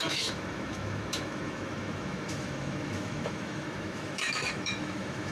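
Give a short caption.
A metal spoon stirring noodles in a steel wok.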